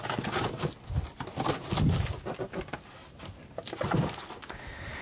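Cardboard shipping box and boxed model kits being handled: scattered rustling and knocks, with a dull thump about two seconds in and a sharp knock a couple of seconds later.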